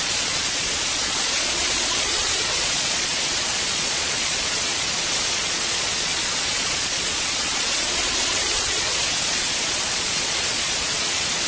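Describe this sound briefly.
Analog television static: a steady, even hiss of white noise from a CRT set tuned to no signal.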